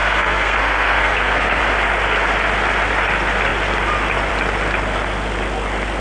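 Arena crowd applauding, a dense patter of clapping that slowly dies away.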